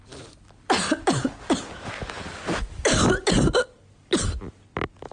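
A woman coughing: a string of short, sharp coughs with some throat clearing, starting about half a second in.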